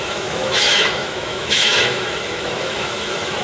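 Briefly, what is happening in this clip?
Idling steam equipment.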